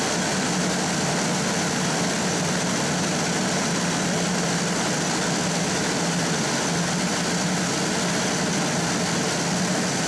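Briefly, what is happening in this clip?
Pilatus PC-21's Pratt & Whitney Canada PT6A turboprop and five-blade propeller running steadily at low power on the ground, as when taxiing.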